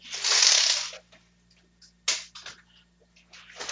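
A window with horizontal blinds being opened by hand: a scraping rustle about a second long near the start, then a sharp click and a few light ticks, and another short rustle near the end.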